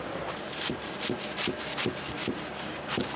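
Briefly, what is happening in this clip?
Kitchen knife chopping on a cutting board.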